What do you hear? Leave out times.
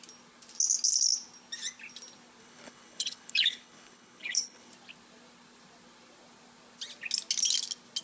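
A small metal bell on a budgie's hanging ring toy clinking in short, scattered bursts, mixed with brief chirps from an English budgie.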